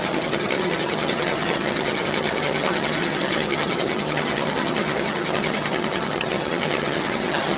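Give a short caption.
Graphite pencil scratching across drawing paper in continuous shading strokes, with a faint steady hum underneath.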